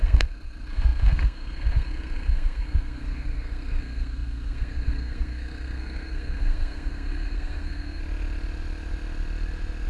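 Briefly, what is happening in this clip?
Dirt bike engine running at a steady cruising pace on a gravel road, its pitch shifting a little, with wind buffeting the microphone.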